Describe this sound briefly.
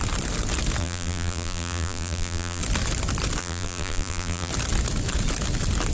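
Steady rain falling, a dense, even crackle of countless small drops with no let-up.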